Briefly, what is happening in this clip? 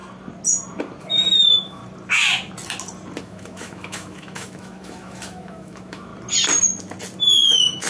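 A bird chirps a few times, each chirp short, high and sliding downward. In between come mouth smacks and clicks from eating, a spoon against a plate among them, over a faint steady hum.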